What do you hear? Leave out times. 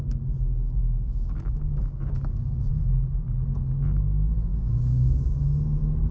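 Toyota GR86's 2.4-litre flat-four through a Borla S-Type exhaust, heard from inside the cabin while driving: a steady, low engine and exhaust note.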